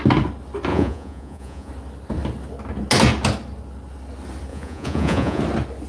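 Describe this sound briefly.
Indesit IDC8T3 8 kg condenser tumble dryer running, a steady low hum under irregular thuds and knocks as the load tumbles in the drum.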